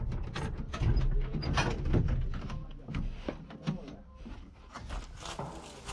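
UTB Universal U650 tractor's diesel engine running, its rumble dying away about two and a half seconds in, under repeated clicks and knocks of the cab door and of someone climbing down out of the cab into dry grass.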